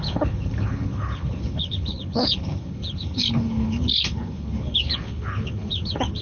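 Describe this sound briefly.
Rhode Island Red hens clucking softly at a feeder, with a few sharp taps of beaks pecking at it, over a steady stream of high, rapid chirps.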